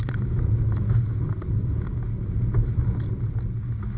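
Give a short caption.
Steady low rumble of wind and water rushing past a windfoil board under sail.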